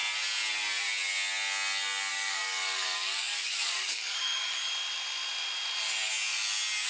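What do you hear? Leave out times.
Cordless Makita angle grinder with a thin cut-off disc, running the whole time and cutting notches into aluminum composite panel. It is loud throughout. A steady high whine alternates with five or so stretches where the pitch drops and wavers as the disc cuts into the panel.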